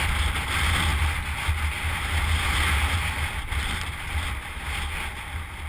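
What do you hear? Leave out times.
Mountain bike ridden over a rough trail, its tyres rolling, with wind buffeting the GoPro action camera's microphone as a heavy rumble, and a couple of sharp knocks from the bike.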